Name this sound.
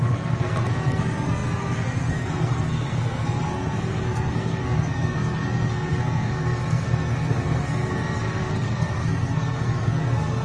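engine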